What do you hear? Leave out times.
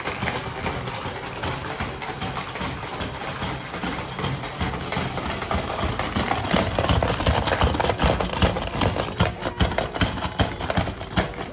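Rapid plastic clattering of a Hungry Frog marble game: several players hammering the frogs' levers, the frogs' heads snapping out and plastic marbles rattling around the tray.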